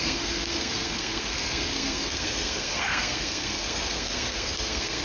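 Steady rain falling in woodland, an even hiss with a few sharp drop ticks, and one short faint sound about three seconds in.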